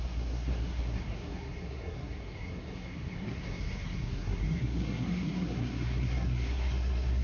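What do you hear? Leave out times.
Motor vehicle engines running nearby.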